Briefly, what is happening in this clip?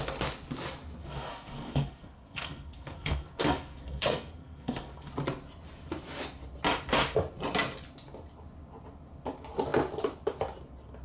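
Plastic shrink wrap on a hockey card box being cut and pulled off, crinkling, with irregular clicks, scrapes and knocks as the box and its lid are handled and opened.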